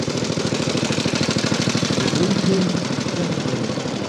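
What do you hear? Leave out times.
Veteran motorcycle engines running with a rapid, even beat.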